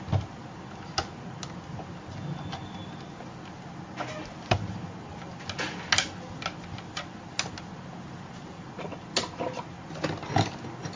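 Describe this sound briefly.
Clicks and knocks of a Panasonic UX90 camcorder being handled and its strap undone on a workbench.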